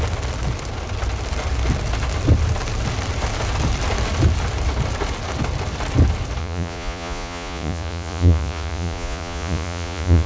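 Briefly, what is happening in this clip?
Heavy rain falling on a moving car, heard as a steady hiss over a low road rumble.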